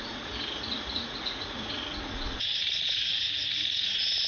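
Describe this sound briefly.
Outdoor wildlife ambience: a steady high-pitched insect chorus.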